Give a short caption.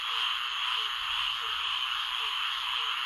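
Florida swamp frog chorus: a dense, steady din of many calling frogs.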